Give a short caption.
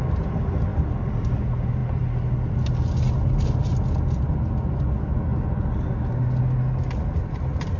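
Car engine and tyre noise heard from inside the cabin while driving.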